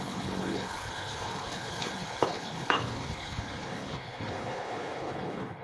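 Bench buffing machine running, its motor spinning the buffing wheels with a steady whir. A low hum drops away about half a second in, and a few sharp clicks come around the middle.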